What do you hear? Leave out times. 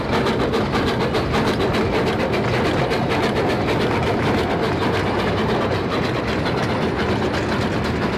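Miniature steam train with open passenger cars running along narrow-gauge track, its wheels clattering steadily on the rails.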